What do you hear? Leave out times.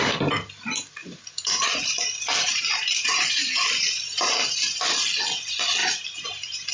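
A utensil scraping and clinking against a nonstick wok-style frying pan as fried rice is stirred and tossed.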